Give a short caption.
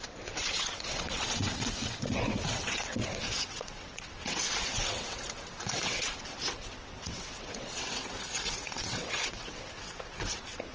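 Irregular rustling and crackling with short sharp snaps: gloved hands picking chanterelles out of dry moss and pine needles and trimming the stem bases with a knife.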